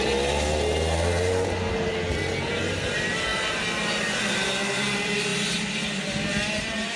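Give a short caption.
A pack of 100cc two-stroke racing kart engines lapping the circuit, several engine notes revving up and down over one another as the karts brake and accelerate through the corners.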